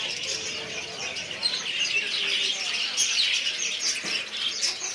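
Many small caged birds chirping and chattering at once: a dense, continuous twittering of quick high chirps.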